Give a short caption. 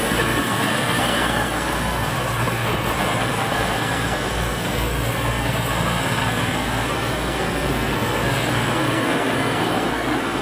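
Class 222 Meridian diesel-electric multiple unit running past along the platform: steady engine hum under the noise of wheels on the rails.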